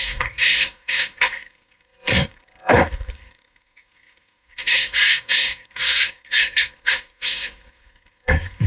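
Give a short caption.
A rag being rubbed in quick strokes over an engine main bearing cap, cleaning it on the inside and on its mating surface. The wiping comes in three spells.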